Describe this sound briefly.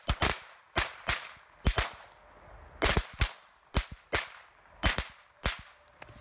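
A bundle of stick firecrackers lit from a single fuse going off one after another.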